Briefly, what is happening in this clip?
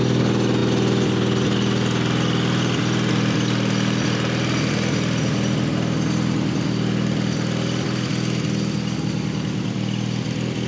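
1990 Wheel Horse 520-H garden tractor engine running steadily under way, still on choke.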